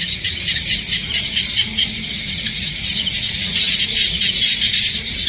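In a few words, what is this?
insects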